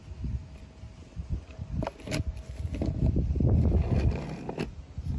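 A Hot Wheels Monster Trucks toy truck (Will Trash It All) being handled and set rolling on a wooden track. A low, uneven rumble from the big rubber wheels and the boards swells about three and a half seconds in, with a few sharp clicks of the toy's body and chassis.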